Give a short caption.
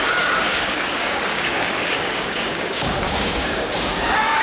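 Kendo competition hall: sharp knocks and thuds of bamboo shinai and stamping feet on the wooden floor.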